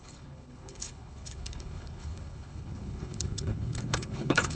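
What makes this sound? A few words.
hand tools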